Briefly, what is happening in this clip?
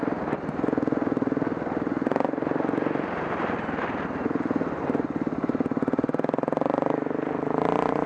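Off-road motorcycle engine running and revving up and down again and again as the bike rides a rough gravel track, with scattered knocks and rattles throughout.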